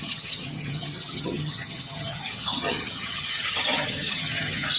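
Chopped onions and curry leaves sizzling steadily in hot oil in an aluminium kadai. Near the end a ladle starts stirring them in the pan.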